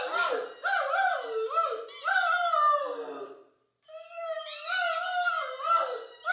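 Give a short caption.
Great Dane howling over and over in short, falling howls, in runs broken by a few brief pauses, together with the squeaks of the toy ball he is pawing.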